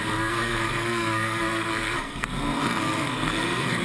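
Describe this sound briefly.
Motocross bike's engine at race pace, heard on board, its pitch rising and falling as it revs up through the gears.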